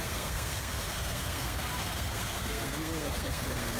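Fountain water jets spraying and splashing back into the pool, a steady rushing noise with a low rumble. A faint voice is heard about two and a half seconds in.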